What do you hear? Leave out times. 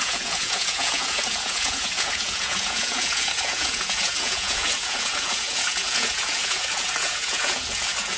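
Fountain water pouring over a ledge and splashing, a steady, even noise.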